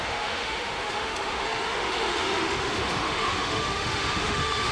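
ATR 72-600 twin-turboprop airliner rolling out on the runway just after touchdown, its engines and propellers running with a steady whine that rises a little in pitch midway and grows slightly louder near the end.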